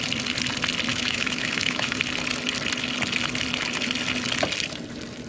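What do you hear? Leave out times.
Electric bilge pump running, its discharge stream splashing steadily from the hull outlet onto grass over a steady low hum.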